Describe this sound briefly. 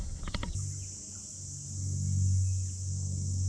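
Birds chirping over a steady high buzz of insects.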